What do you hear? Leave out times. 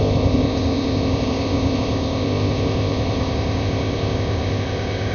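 Big Bear Power BBC-62 wood chipper running steadily at speed with a deep, even drone.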